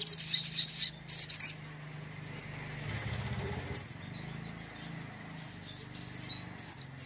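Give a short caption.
Male olive-backed sunbird calling in repeated bursts of sharp, high chirps and quick twittering trills, with short pauses between.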